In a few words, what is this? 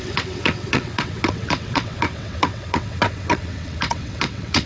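knife batoning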